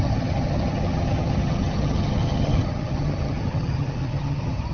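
Heavy diesel engine of earthmoving or farm machinery running steadily with an even low note; about three seconds in the sound drops a little and loses some of its hiss.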